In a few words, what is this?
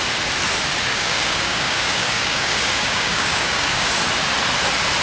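dam spillway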